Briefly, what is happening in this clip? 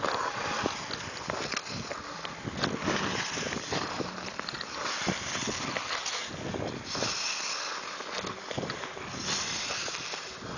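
Ice skate blades striding on thick, glass-clear lake ice: a run of sharp scrapes and ticks with each push, with a hiss from the blades gliding between strokes.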